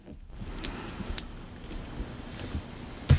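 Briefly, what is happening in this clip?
Plastic SMD component cut tape being handled and pressed down onto double-sided tape on a wooden board: a few light clicks and crinkles.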